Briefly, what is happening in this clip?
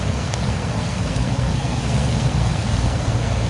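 Steady rain falling on river water and leaves, an even hiss, with a faint low hum underneath.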